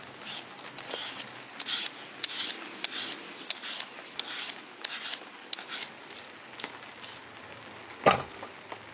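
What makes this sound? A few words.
vegetable peeler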